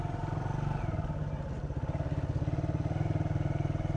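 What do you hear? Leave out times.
Motorcycle engine running while under way, with a steady low engine note.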